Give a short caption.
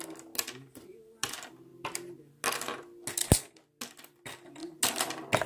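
Clay-sculpting tools (paintbrushes, craft knives and plastic modelling tools) set down one after another on a hard tabletop: a run of sharp clicks and clacks.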